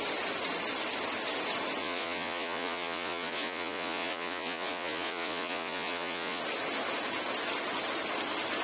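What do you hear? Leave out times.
Automatic chewing gum machine running at speed, a steady dense mechanical noise that keeps an even level throughout.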